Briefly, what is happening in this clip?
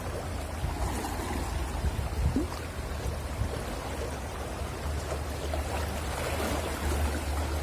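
Shallow, rocky river flowing over stones: a steady rush of running water.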